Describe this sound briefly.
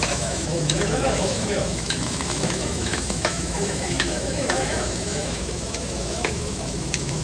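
Food sizzling on a hot cooking surface, a steady crackling hiss with scattered sharp clicks.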